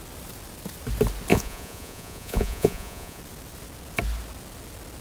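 A handful of irregular knocks and clicks with dull thumps, scattered over a few seconds: fishing gear and the slingshot's reel being handled close to the microphone.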